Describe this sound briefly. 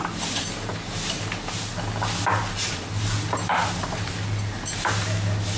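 Okra pieces being mixed by hand in a bowl with flour, spices and a little water.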